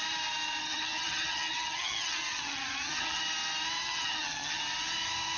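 Cinelog 35 cinewhoop drone's brushless motors and ducted propellers whining on a 6S battery, the pitch wavering up and down with the throttle and dipping about two to three seconds in.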